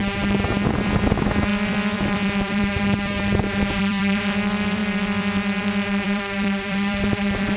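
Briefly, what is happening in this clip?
Multirotor drone's propellers humming steadily at one pitch while it flies low and slow, with irregular crackles and clicks over the hum.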